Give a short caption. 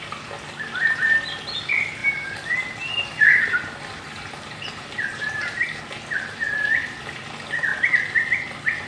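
Caged white-rumped shama (murai batu) singing ngeriwik.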